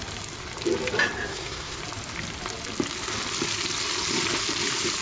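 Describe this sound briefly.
Sliced onions sizzling in hot mustard oil in a clay handi, with a wooden spatula stirring and knocking against the pot.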